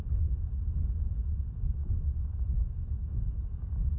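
Car driving, heard from inside the cabin as a steady low rumble of engine and road noise.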